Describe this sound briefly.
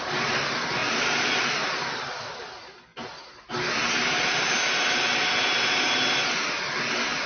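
Food processor motor chopping zucchini, red pepper and onion in two pulses.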